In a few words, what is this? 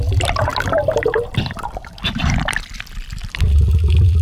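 underwater water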